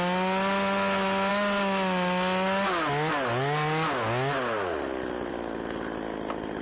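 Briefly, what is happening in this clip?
A two-stroke chainsaw cutting through the trunk of a small white pine to take the top off. It revs high and holds there in two long stretches, drops back toward idle between them and blips a few times.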